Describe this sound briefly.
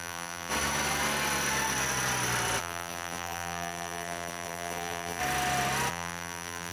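Jeep Wrangler's engine running while its electric front winch whines, hauling in the taut cable under load.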